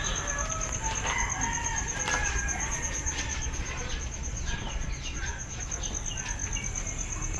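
Outdoor ambience: a steady, high, pulsing insect trill with many short bird chirps and clucks scattered through it.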